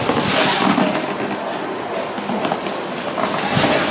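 Cardboard shoebox handled by hand: scraping, rubbing and light knocks as it is slid and turned, loudest about half a second in and again near the end.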